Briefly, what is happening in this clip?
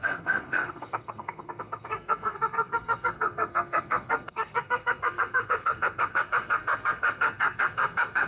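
Chukar partridge calling.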